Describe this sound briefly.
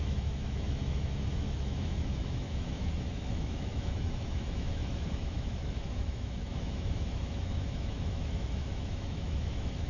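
Steady engine and propeller drone of a light propeller airplane in cruise, heard inside the cockpit: a loud, even cabin noise with a deep hum and rushing air.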